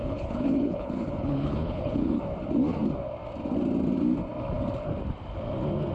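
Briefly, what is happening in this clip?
Dirt bike engine heard from on the bike while riding a rough trail.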